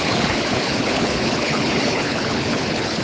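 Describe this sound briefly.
River rapids: fast water rushing and churning over shallow rocks, a steady wash of noise.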